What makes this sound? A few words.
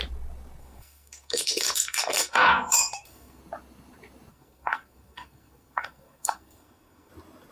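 piping bag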